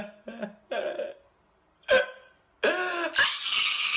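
A man's voice: a few short vocal bursts, then from about three seconds in a loud, drawn-out wail.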